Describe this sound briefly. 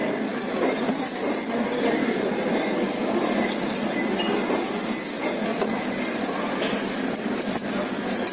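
Dishes and cutlery clinking over a steady restaurant background noise.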